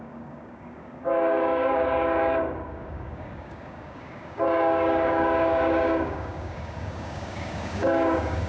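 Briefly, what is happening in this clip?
Freight locomotive air horn sounding a chord in separate blasts.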